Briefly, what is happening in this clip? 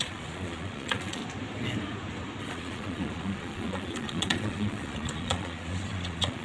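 Irregular clicks of the plastic push-button switches on a Hyundai Starex overhead dome-light console, pressed over and over to test that both lamps light together. Steady low background noise runs under the clicks.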